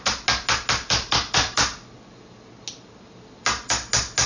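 A small hammer tapping receiver pins into a Charles Daly N4S shotgun's receiver: a quick run of about nine sharp taps, around four a second, then a pause of nearly two seconds and another run of taps near the end.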